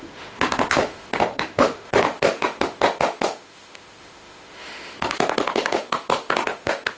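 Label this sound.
hand patting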